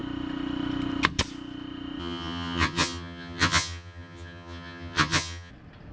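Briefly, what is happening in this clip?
Pneumatic stapler firing staples through plastic fencing into wooden framing, six shots, each a sharp double crack. Under it an air compressor runs with a steady hum that grows louder.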